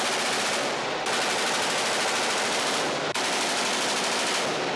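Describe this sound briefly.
Loud automatic gunfire in long continuous bursts, broken by a few short pauses.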